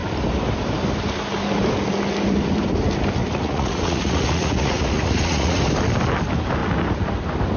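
Wind rumbling on the microphone over a Hitachi excavator digging in a rock quarry: a steady engine tone in the first half and scattered knocks of rock.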